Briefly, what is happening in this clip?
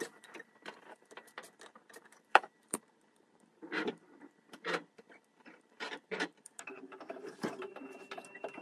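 A plastic spreader scraping and smearing a wet white compound across a floor patch, with a steady hum beneath. After a cut, short metallic clicks and clinks as needle-nose pliers clamped in a vise are handled and their handles and jaws knock together.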